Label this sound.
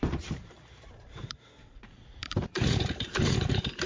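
leaf blower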